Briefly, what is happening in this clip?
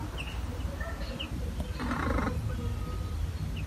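Baby chicks giving a few short, faint peeps.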